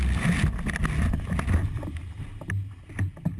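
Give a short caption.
Steady drone of the C-130J Hercules' turboprop engines heard from inside the cargo hold.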